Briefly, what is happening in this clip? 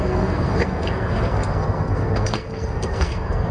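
BMX bike riding on skatepark concrete: a steady rolling rumble of the tyres.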